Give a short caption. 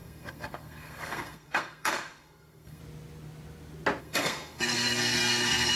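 Metal parts knocked and clinking as they are handled.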